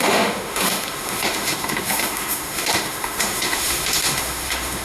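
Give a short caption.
Scattered light metallic clicks and taps as hands handle the wiring and metal fittings inside an electric water heater's flange compartment.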